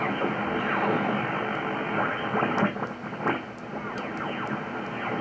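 ICOM IC-7700 HF transceiver's receiver audio as the main dial is turned across the 80-metre amateur band: steady band hiss, with stations sliding down in pitch one after another as they are tuned past.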